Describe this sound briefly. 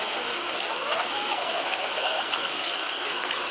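Scattered crackles, rustles and small clicks of honeycomb being handled and dropped into a plastic garbage bag, over a steady hiss.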